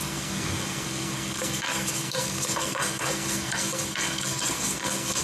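Sugar in melted fat sizzling in a frying pan on a low flame as a spatula stirs and scrapes it around to melt it into caramel. The irregular crackles and scrapes start about one and a half seconds in, over a steady low hum.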